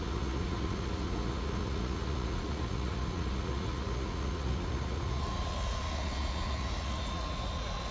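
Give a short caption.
R-410A air-conditioning condensing unit running: the compressor and condenser fan make a steady, even hum while the system is being charged.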